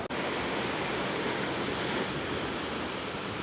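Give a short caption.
Steady rushing noise of ocean surf, with some wind, whose level jumps abruptly a few times.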